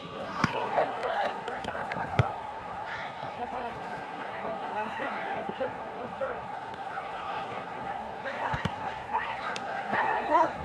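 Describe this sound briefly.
Distant, indistinct shouting from players and sideline spectators across an outdoor soccer field, over a steady background hum of the open field.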